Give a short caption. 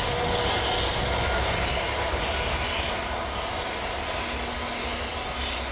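A train running past on the rails, wheel-on-rail noise with a hiss, fading steadily as it moves away, with a faint steady whine held over it.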